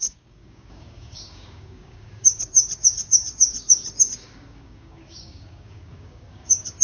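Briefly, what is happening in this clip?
Scarlet-backed flowerpecker (kemade kepala merah) singing.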